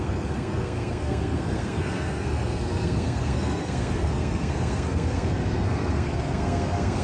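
Amtrak Capitol Corridor passenger train pulling out of the station, its bilevel cars rolling past with a steady low rumble that slowly grows louder.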